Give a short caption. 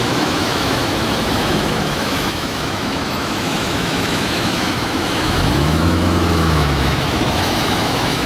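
Traffic noise on a wet road.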